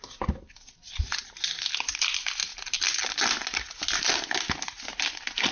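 A 2022 Topps Heritage baseball card pack's wrapper being torn open and crinkled by hand: a couple of soft knocks as the pack is picked up, then a stretch of crackling and tearing from about a second in until near the end.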